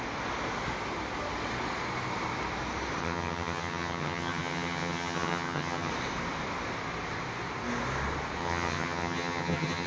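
Steady street traffic noise, an even hum of passing road vehicles, with a few low thumps close together near the end.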